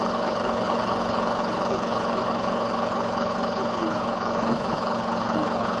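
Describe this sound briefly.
Small engine running steadily at a constant speed, with a few faint knocks over it.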